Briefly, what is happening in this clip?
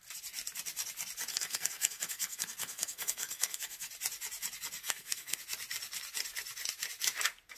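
A colored pencil rubbed rapidly back and forth over paper laid on a textured plastic piece, making a steady dry scratching of quick strokes.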